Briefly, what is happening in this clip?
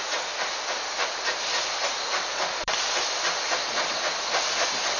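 Narrow-gauge steam locomotive running past with steam hissing.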